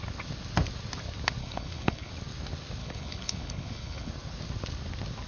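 Wood fire crackling in a fire pit under a grill grate, with scattered sharp pops over a steady low rumble; the loudest pop comes about half a second in, with two more over the next second and a half.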